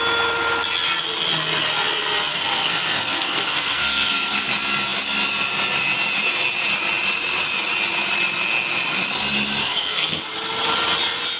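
Table saw ripping a thin wooden strip. The saw runs free with a steady note, then the pitch sags and a noisy cutting sound takes over for about nine seconds while the blade is in the wood. Near the end the note rises back to free-running as the strip clears, and the sound stops abruptly.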